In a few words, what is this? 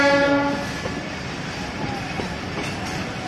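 train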